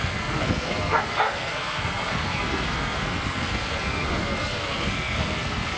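Outdoor ambience fading in to a steady rushing noise, with dogs barking, twice about a second in, and a few faint calls after.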